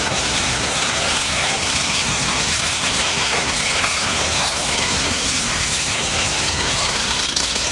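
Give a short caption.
Freight cars of a long mixed freight train rolling steadily past: a constant rumble and rush of steel wheels on the rails.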